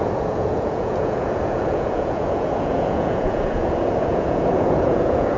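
Steady rumble of jet aircraft noise across an airport apron, even in level throughout.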